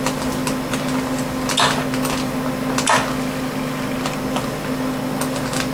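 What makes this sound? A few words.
computer clicks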